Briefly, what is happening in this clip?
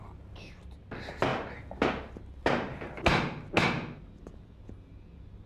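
Heavy blows struck repeatedly on something solid.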